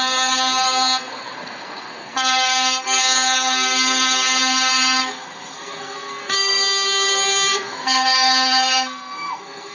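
Lorry air horns sounding a series of long, steady chord blasts with short pauses between, one blast about six and a half seconds in at a different pitch. The last blast sags in pitch as it cuts off.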